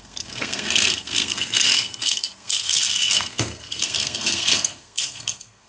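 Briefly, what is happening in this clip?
Plastic Mega Bloks toy pieces and a toy Thomas engine being handled and moved along a plastic track, rattling and clicking in irregular bursts with a few sharp clicks.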